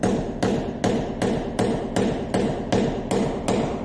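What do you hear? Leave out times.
A ball-peen hammer tapping a screw into a wall.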